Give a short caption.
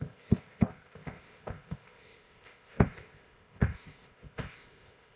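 A large inflatable exercise ball thumping as it is bounced on grass.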